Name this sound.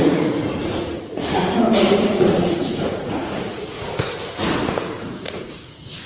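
speech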